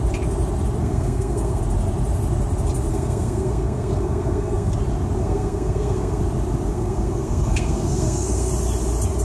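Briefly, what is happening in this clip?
Car driving at steady speed on a country road, heard from inside the cabin: a constant low rumble of tyres and engine.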